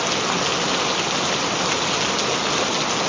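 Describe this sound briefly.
Steady rain falling, an even, unbroken hiss that neither swells nor fades.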